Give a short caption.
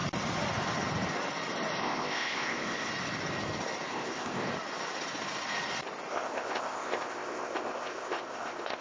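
MV-22 Osprey tiltrotor aircraft running nearby: a steady noise of turboshaft engines and proprotors with a faint high whine.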